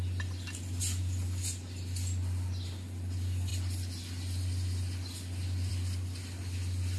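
A steady low machine hum that swells and eases about once a second, with a few faint metallic clicks from a socket wrench working on engine cylinder head bolts.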